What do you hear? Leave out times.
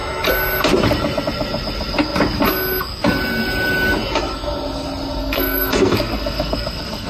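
Small PLC-controlled automatic candy depositor running.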